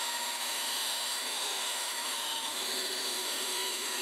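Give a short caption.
Handheld water-fed wet saw cutting a granite countertop slab: a steady high motor whine with overtones.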